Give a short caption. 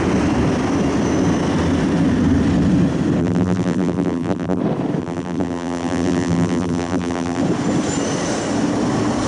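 Siemens Combino low-floor tram running along street track, heard from inside the car: a steady rumble of wheels and running gear.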